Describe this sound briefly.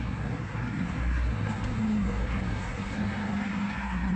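A steady low mechanical hum throughout, with a few faint clicks and scrapes of a knife and fork cutting smoked ribs in a metal roasting tray.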